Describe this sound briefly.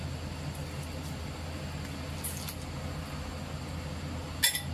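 A ladle stirring a pot of soup and knocking against the pot a few times.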